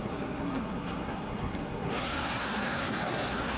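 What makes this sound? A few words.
electric drill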